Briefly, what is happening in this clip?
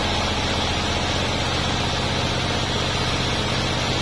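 Large vertical band sawmill running steadily while sawing a durian-wood log.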